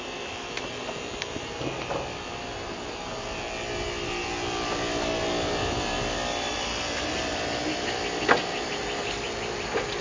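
A distant machine running: a hum of several steady tones that grows louder about halfway through, with a few light clicks and one sharp click near the end.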